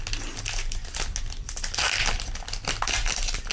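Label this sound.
foil wrapper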